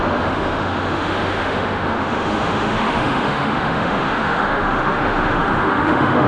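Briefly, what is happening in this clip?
Motor vehicle running nearby.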